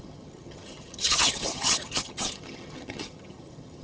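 A child biting and chewing crisps: a quick run of loud crunches starting about a second in, then one more near the end.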